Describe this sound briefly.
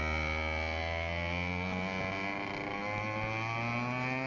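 Racing kart engine running at a steady pitch.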